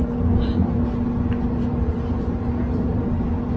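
Steady low machine hum with a constant drone, with a few faint metallic clicks of the exhaust manifold being handled against the engine.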